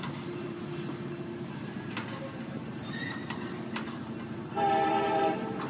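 Diesel freight locomotive's horn sounds one blast, a chord of several tones about a second long, a little past four and a half seconds in, over a steady low rumble from the approaching train.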